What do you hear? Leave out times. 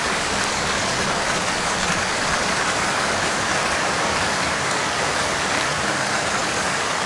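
Steady rain falling, an even hiss of many drops with a few slightly louder patters.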